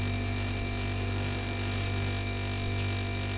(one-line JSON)
{"title": "Maribor, Slovenia, Slomškov trg - Refrigerator jam", "date": "2008-07-04 21:30:00", "description": "From the series of recordings of jamming with different ordinary objects - this one is \"playing\" a very loud old refrigerator - leaning it in different directions, opening it's doors, letting it sing on its own...", "latitude": "46.56", "longitude": "15.64", "altitude": "276", "timezone": "Europe/Ljubljana"}